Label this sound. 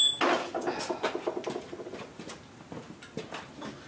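metal parts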